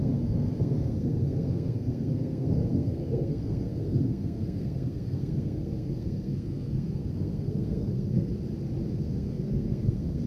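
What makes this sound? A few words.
thunder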